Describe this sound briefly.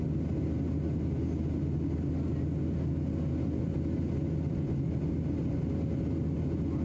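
Cabin noise of a Boeing 737 airliner in cruise: a loud, steady rumble of engines and rushing air heard from inside the cabin, with a faint steady hum over it.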